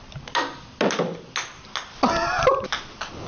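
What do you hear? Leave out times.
Ping pong balls bouncing, a quick irregular series of about a dozen sharp, light clicks.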